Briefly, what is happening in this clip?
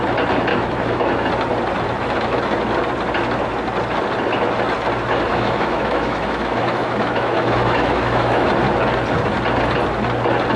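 Steady rain falling, an even hiss of drops.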